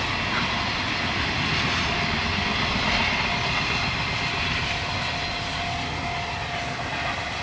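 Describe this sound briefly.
Container freight train behind an EF210 electric locomotive passing at speed: a steady rumble of wheels on rail.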